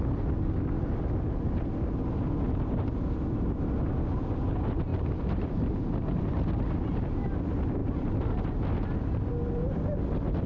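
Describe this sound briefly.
Motorboat running at speed: wind buffeting the microphone over the drone of the outboard motor and the rush of water along the hull.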